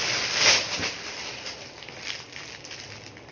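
Clear plastic bag crinkling as a cake is lifted out of it, loudest in about the first second, then dying down to faint rustles.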